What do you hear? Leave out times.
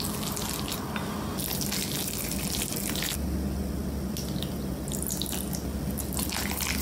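Chopsticks stirring sticky minced-pork and spring onion dumpling filling in a ceramic bowl as water is worked in: faint, irregular wet squishing and smacking in uneven bursts.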